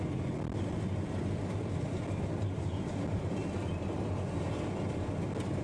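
Car driving on a gravel road: a steady low rumble of tyres and engine.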